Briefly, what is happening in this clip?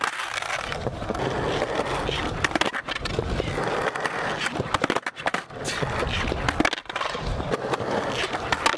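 Skateboard wheels rolling on smooth concrete, broken by repeated sharp pops and clatters as the board is snapped and flipped in beta flip attempts and slaps back down on the ground.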